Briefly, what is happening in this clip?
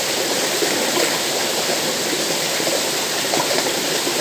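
River water flowing steadily, a constant rushing with small splashes and gurgles through it.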